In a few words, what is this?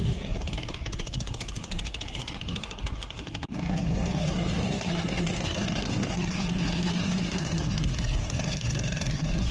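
boat engine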